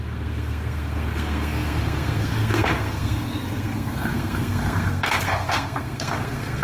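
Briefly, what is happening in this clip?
Wooden fly-shuttle handloom being worked.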